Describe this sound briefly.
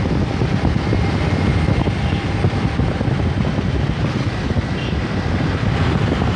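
Steady, loud wind rushing and buffeting over the microphone of a camera moving along a road, with vehicle and road noise underneath.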